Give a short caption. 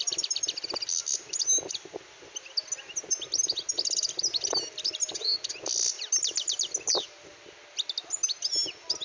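European goldfinch singing: rapid twittering, trilled phrases of high notes in three long bursts with short pauses between them.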